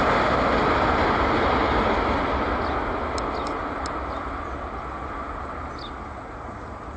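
Italo high-speed train receding after its pass, its running noise fading steadily away.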